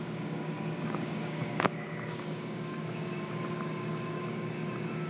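Automatic car wash heard from inside the car: water spraying across the windshield over a steady hum from the wash machinery, with a sharp knock about one and a half seconds in.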